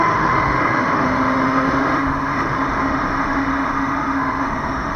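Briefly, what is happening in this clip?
Vehicle engine running steadily at low revs, amid road traffic.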